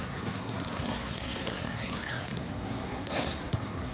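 Spinning reel on a feeder rod being wound in, a faint whir with a few light clicks from its mechanism, and a brief louder scrape about three and a half seconds in.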